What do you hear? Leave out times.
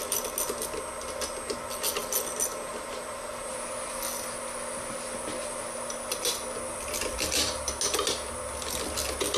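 Hand tools clicking and clinking against metal as a hex key works the bolts and the B side of a test mold is freed from a desktop injection molding machine.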